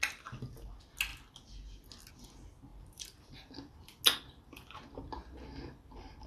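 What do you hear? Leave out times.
Close-up eating sounds: wet chewing, lip smacks and squelches of fufu being eaten with slimy ogbono soup, coming as scattered short clicks.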